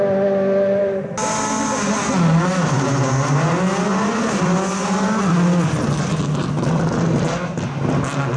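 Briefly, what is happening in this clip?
Rally car engines at full throttle, the pitch climbing and dropping again and again through gear changes and lifts, heard from several cars one after another.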